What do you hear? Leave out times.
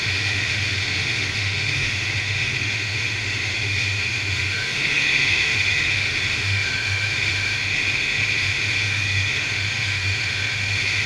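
Snowmobile engine running steadily as the sled travels along a snow trail, with a constant hiss of track and wind noise.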